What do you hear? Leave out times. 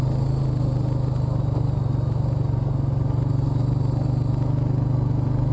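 Honda ATV's single-cylinder four-stroke engine running at a steady, moderate speed while the quad is ridden over rough grassland.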